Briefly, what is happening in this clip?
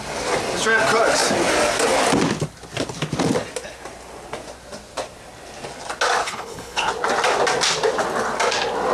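Indistinct voices talking on and off, with several sharp knocks and bangs scattered through.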